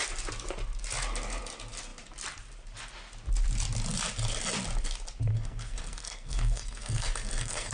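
Upper Deck Allure hockey card packs being torn open, their wrappers crinkling in a run of sharp crackles, loudest about three and a half seconds in.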